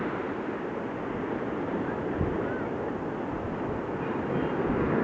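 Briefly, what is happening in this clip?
Small sea waves breaking and washing up on a sandy beach: a steady surf rush.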